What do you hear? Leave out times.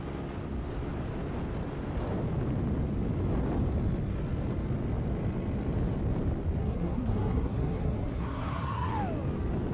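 Small dirt bike engines running and revving on the move, their pitch rising and falling with the throttle.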